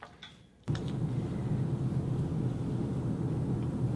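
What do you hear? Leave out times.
A few faint clicks.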